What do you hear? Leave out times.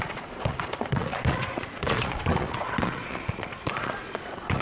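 A football being kicked back and forth in quick passes on a hard court.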